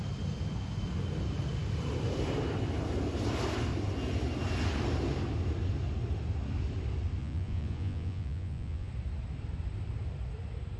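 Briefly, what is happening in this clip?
Jet airliner's engines passing by.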